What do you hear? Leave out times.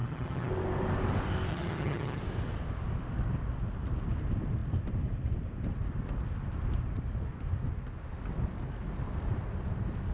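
City traffic heard from a moving vehicle: a steady low rumble of engine and tyres on the road.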